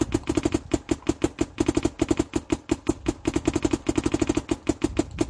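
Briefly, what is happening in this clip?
Planet Eclipse Etha 2 electropneumatic paintball marker firing on compressed air in a fast, unbroken string of sharp pops, paint being ripped through it as quickly as it will feed.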